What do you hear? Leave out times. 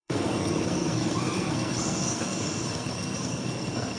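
Outdoor background with a steady low rumble.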